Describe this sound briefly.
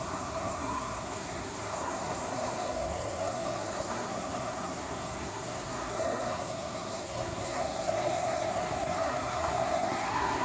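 RC catamaran boat's motor running at speed across the water: a steady high whine.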